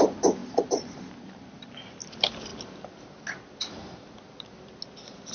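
Stylus tapping and scratching on a drawing tablet while a word is handwritten: a quick run of soft clicks in the first second, then a few faint scattered ticks.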